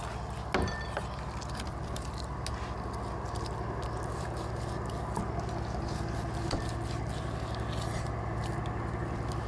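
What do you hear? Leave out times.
Cleaver blades knocking now and then against wooden chopping boards as raw beef is sliced.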